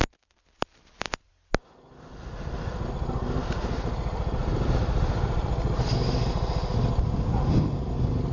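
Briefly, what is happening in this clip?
Small motor scooter engine running at low speed over a muddy, rutted dirt track, with rattling from the bike over the rough ground.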